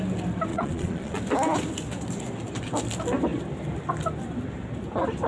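Chickens clucking: short, scattered clucks from several birds at irregular intervals, the loudest about one and a half seconds in and a quick run of them near the end.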